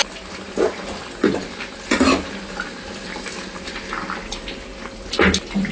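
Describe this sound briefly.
Kitchen utensils clinking and knocking against metal pots and dishes.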